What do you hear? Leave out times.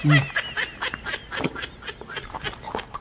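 Close-miked eating sounds: marrow being sucked and slurped from a cut marrow bone.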